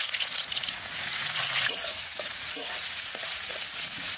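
Sliced red onions frying in hot oil in an aluminium kadai, a steady sizzle. From about two seconds in, a metal spatula stirring them clicks and scrapes against the pan now and then.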